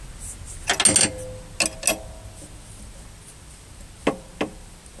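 Metal tools and steering parts clinking as they are handled: a quick cluster of loud clanks about a second in, two clinks that ring briefly just after, and two lighter clicks later.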